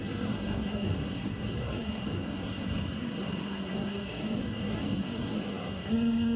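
Laser engraver running while it burns a design into a wooden block: a steady whir from its fans under a wavering low hum from the motors moving the laser head. A short, louder low tone comes about five and a half seconds in.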